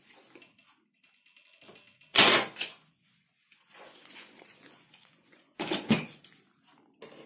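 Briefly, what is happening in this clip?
Parkside PSSA 4 B2 cordless electric screwdriver turning a Timemore Nano hand coffee grinder.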